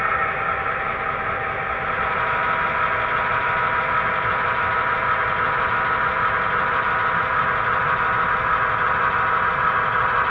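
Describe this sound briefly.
Sound-equipped model Conrail diesel locomotive playing a steady diesel engine sound through its onboard speaker as it creeps along the track.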